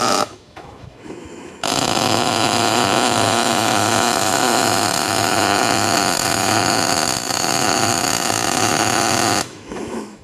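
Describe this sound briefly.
Miller MIG welder welding bent steel tubing.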